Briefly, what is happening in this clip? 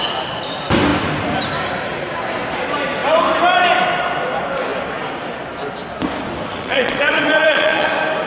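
Voices calling out across a large echoing gymnasium, with several sharp thumps of dodgeballs bouncing on the hardwood floor spread through.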